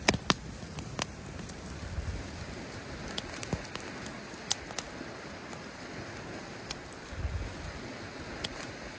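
Wood campfire crackling, sharp pops scattered through a steady hiss.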